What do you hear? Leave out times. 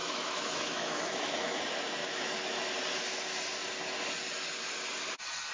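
Vacuum cleaner running, its crevice nozzle sucking dust off the dismantled motor housing and parts. The steady rush of air carries a faint whistle whose pitch drops sharply a few times as the nozzle is moved.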